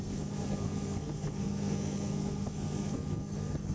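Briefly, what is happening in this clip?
Tow boat's engine droning steadily at speed while pulling a water skier, with the rush of water and wind past the boat.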